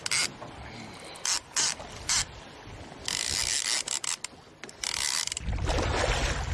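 Fishing reel ratcheting in short bursts as line is cranked in against a hooked fish. About five seconds in, a steady rush of splashing water and wind takes over.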